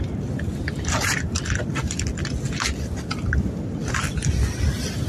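Short, scattered crunching and rustling noises, several in a row from about a second in, from a person handling a just-landed small roach and river debris and shifting on a gravelly, snowy bank. A low steady rumble lies underneath.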